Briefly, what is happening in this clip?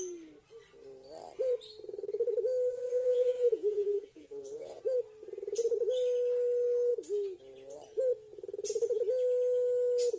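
Barbary dove (puter pelung ringneck dove) cooing.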